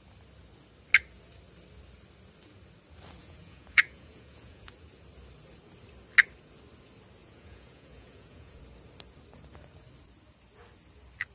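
Northeastern monkey tree frog (Pithecopus nordestinus) calling: single short, sharp call notes, four of them a few seconds apart at irregular intervals, over a steady high-pitched background drone.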